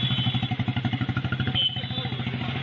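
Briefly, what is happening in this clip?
Single-cylinder motorcycle engine running steadily at idle, with a rapid, even beat.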